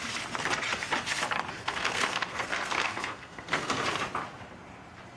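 Paper rustling and crinkling as a letter is opened and unfolded, in a run of noisy bursts over roughly the first four and a half seconds.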